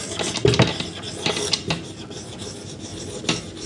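Dry-erase marker writing on a whiteboard: a run of short, irregular rubbing strokes as letters are written.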